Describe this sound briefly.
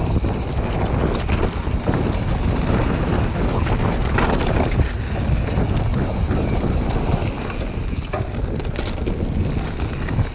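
Wind rushing over a chest-mounted action camera's microphone while a full-suspension mountain bike (YT Jeffsy) rides fast downhill, its tyres rolling over dirt and gravel and the frame and drivetrain clattering with frequent sharp knocks over bumps.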